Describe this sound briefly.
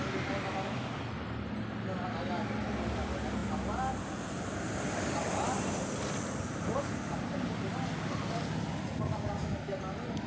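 Road traffic noise.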